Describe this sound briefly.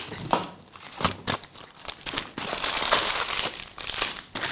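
Shiny trading-card pack wrappers being handled and torn open, crinkling and ripping almost continuously with sharp crackles.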